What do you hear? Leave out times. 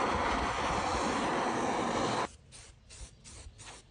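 Aerosol spray paint can hissing as black paint is sprayed onto a wooden carving.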